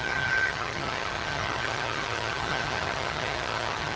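Sea surf washing on the beach, a steady rush of water, with a brief faint high call or voice about half a second in.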